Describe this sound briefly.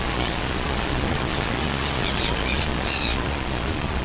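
Churning wake of a passenger ferry under way, with a steady low rumble and wind buffeting the microphone.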